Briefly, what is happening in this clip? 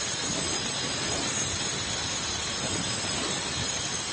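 Angle grinder with a GRAFF Black Professional diamond cutting disc running under load as it cuts through a copper-alloy rod: a steady, high-pitched whine with a hiss of cutting, without a break.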